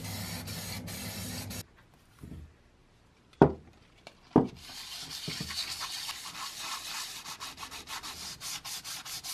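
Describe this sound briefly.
Aerosol spray can hissing primer onto a steel lock case, over a low hum. After a pause with two sharp knocks, sandpaper rubs the primed metal in quick strokes for dry sanding.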